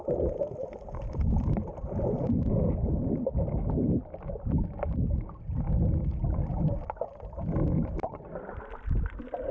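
Muffled underwater water noise picked up by a GoPro camera: irregular low rumbling and gurgling surges with a few faint clicks.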